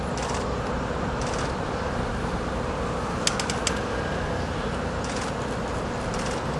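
Firework burning with a steady hiss and recurring bursts of crackling, and a quick run of sharp pops about three and a half seconds in.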